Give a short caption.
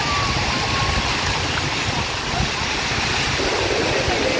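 Steady wash of small waves on a sand beach, with a low fluttering rumble of wind on the microphone.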